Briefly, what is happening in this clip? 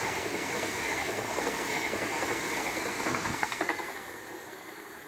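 Hull Trains Class 802 bi-mode train, running on diesel, passing at speed.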